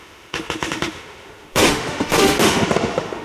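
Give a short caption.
A 308-shot firework cake firing.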